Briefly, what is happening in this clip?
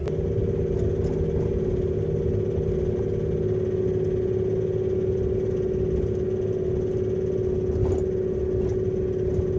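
Van engine and road noise heard from inside the cab while driving, a steady hum holding one pitch over a low rumble.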